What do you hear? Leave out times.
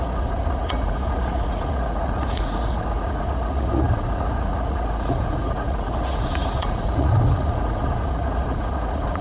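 A steady low mechanical hum runs throughout, like a motor or appliance running in the room.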